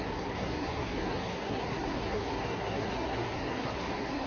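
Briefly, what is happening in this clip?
Running water, a steady, even rush with no breaks.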